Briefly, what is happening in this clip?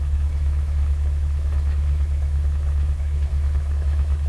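Cessna 172's piston engine and propeller running steadily at low power, heard from inside the cockpit as an even, low drone.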